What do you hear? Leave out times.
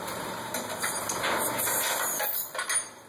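Ford 655A backhoe engine idling steadily.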